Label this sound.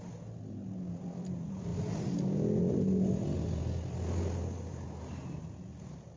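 engine parts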